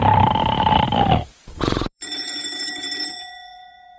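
Alarm clock ringing with a rattling bell for about a second and a half, then a short burst. A single bell tone follows, ringing on with steady overtones and slowly fading.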